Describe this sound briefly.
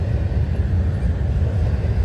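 Double-stack intermodal freight train's container well cars rolling past: a steady low rumble of steel wheels on the rails, with a few clicks from the wheels and rail joints.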